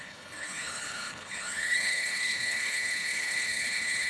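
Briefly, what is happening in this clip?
Blade mSR micro RC helicopter's small brushed electric motor and rotor, a high-pitched whine.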